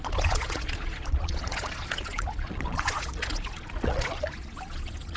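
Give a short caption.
Kayak paddle strokes on calm water: the blades dipping and dripping in a steady run of small splashes and trickles, over a low rumble.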